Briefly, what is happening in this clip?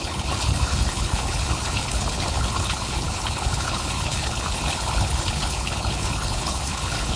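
Small stream trickling and washing over rocks, a steady even rush of water.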